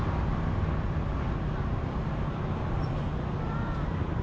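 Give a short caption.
Motorcycle engine running at a steady cruise while riding through city traffic, a continuous low drone with road and traffic noise from passing motorbikes, tuk-tuks and cars.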